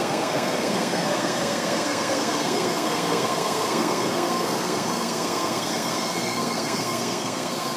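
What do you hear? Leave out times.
Eight-car BART subway train pulling into an underground station and braking to a stop. It makes a continuous rumble of wheels on rail with a high whine that falls in pitch as the train slows.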